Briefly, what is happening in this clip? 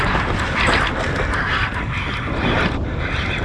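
Wind buffeting the microphone, with water splashing as a hooked musky thrashes at the side of the boat.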